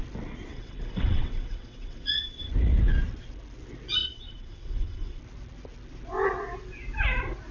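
A domestic cat meowing twice near the end, two short calls in quick succession, with a few brief high chirps earlier on. Low bumps about one and two and a half seconds in are louder than the calls.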